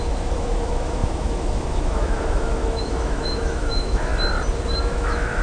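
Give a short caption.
Outdoor winter ambience: a steady low wind rumble.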